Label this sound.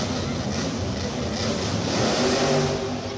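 monster truck engine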